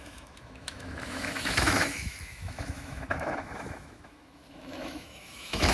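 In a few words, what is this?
mountain bike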